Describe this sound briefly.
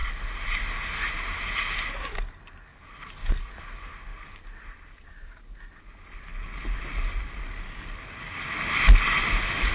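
Downhill mountain-bike ride heard from a helmet-mounted action camera: wind buffeting the microphone and tyres rumbling over a dirt and rock trail, with knocks and rattles as the bike hits bumps.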